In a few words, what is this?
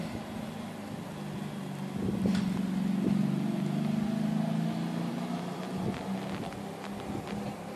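hum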